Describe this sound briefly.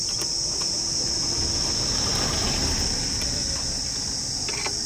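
Crickets chirping in a steady high shrill, with a few faint metallic clicks from hand tools on a motorcycle exhaust.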